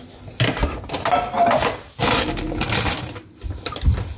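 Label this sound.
plastic bag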